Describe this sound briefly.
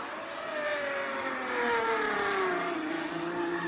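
Ferrari FF's V12 idling.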